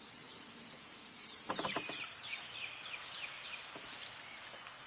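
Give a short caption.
Cicadas buzzing steadily on one continuous high-pitched drone.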